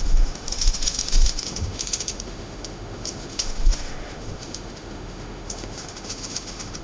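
Solid-link metal bracelet of an AVI-8 Blakeslee chronograph rattling in several short bursts as the watch is shaken in the hand, with one dull bump about halfway through. The rattle comes from links that sit a little loose.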